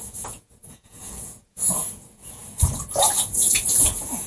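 Wet rubbing and splashing in short, irregular bursts as hands work soap into a wet Chihuahua's fur in a bathtub.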